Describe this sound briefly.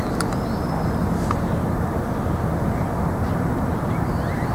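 Steady low outdoor background rumble, with a few faint high chirps and ticks scattered through it.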